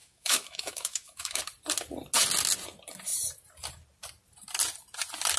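Plastic blind bag crinkling in irregular bursts as it is pulled and torn open by hand.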